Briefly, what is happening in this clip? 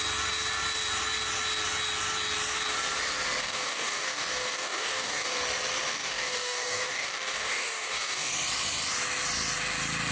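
Electric angle grinder running an abrasive disc over a steel axe head: a steady motor whine with a rough hiss of grinding, its pitch stepping down a little now and then.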